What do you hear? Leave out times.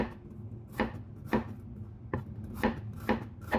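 Cleaver slicing white bitter melon thinly on a wooden chopping board.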